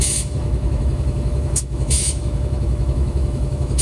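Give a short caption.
A diesel locomotive standing with its engine running as a steady low rumble.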